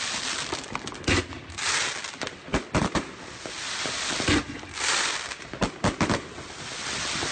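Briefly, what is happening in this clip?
A 125-shot fan-shaped fireworks cake (time rain willow with time rain mine and blue tail) firing in rapid succession.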